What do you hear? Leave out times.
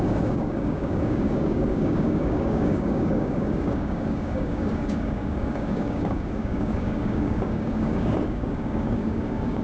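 Running noise of a Toei 5300 series commuter train heard inside the passenger car: a steady rumble of wheels on rail and traction equipment.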